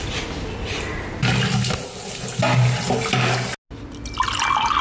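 Water running from a kitchen tap into a sink, with a few knocks. It cuts off abruptly a little before four seconds in.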